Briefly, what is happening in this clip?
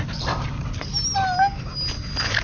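Dog whining.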